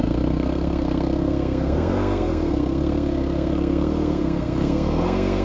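Single-cylinder dual-sport motorcycle engine running hard under load, its pitch dipping and climbing again about one and a half seconds in and again near the end as the throttle is worked.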